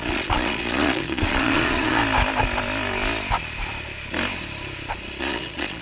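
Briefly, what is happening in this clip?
Off-road dirt bike engine revving up and down as it is ridden hard over rough trail, with frequent knocks and clatter from the bike bouncing over ruts.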